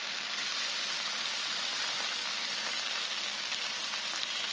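Chinook salmon belly pieces frying in oil in a cast-iron skillet: a steady sizzling hiss as they sear.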